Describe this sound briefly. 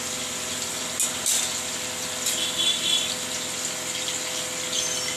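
Hot cooking oil sizzling steadily in a kadhai.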